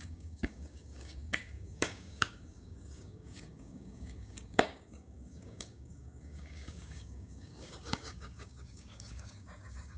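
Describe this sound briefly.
Golden retriever puppy mouthing a person's fingers: about a dozen sharp, irregular clicks of its teeth and jaws.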